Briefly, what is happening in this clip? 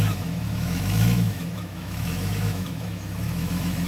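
Jeep Cherokee XJ rock buggy's engine running low and steady as it crawls over a rock ledge, with a few short bursts of revving.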